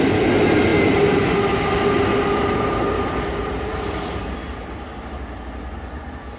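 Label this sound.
train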